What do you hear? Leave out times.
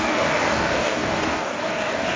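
Firefighting helicopter carrying a slung water bucket flying overhead, its rotor and engine loud and steady.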